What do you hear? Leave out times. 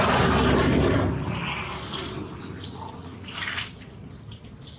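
Steady high-pitched insect chorus, a continuous buzz that wavers slightly.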